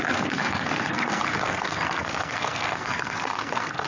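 Audience applauding, many hands clapping steadily.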